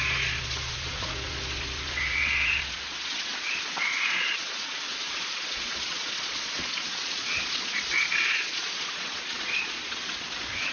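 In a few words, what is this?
waterfall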